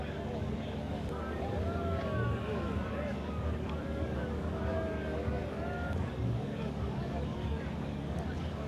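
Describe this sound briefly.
A small boat's outboard motor running steadily.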